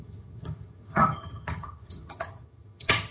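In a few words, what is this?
spray bottle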